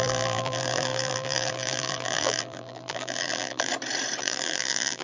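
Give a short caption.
Jeweler's piercing saw cutting through thin brass plate: a steady, fast rasp of short, even saw strokes.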